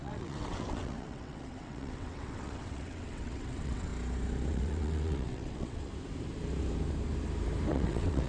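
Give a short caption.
Motorcycle riding along a road: the engine's low drone mixed with wind buffeting the microphone.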